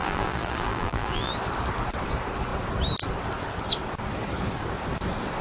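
Bald eaglet giving two thin, high peeping calls while being fed, each rising and then held for just under a second, the second about a second after the first. A single sharp click lands as the second call begins.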